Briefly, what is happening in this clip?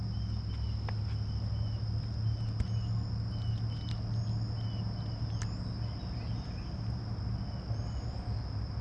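Creekside outdoor background with a low steady rumble, a steady high insect drone and short repeated bird chirps.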